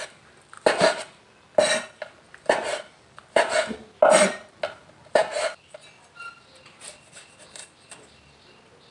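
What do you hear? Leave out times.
Cleaver chopping soaked shiitake mushrooms on a wooden cutting board.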